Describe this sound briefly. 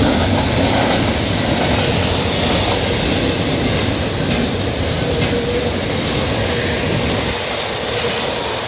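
Double-stack intermodal freight train's container well cars rolling past: a steady rumble of steel wheels on rail, with a thin high tone running through it.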